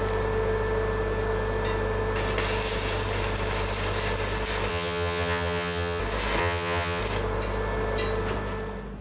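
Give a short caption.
Electric arc welding on a steel tube frame. A few light metal knocks come first.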